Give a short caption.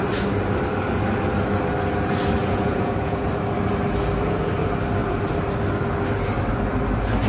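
Steady mechanical background hum.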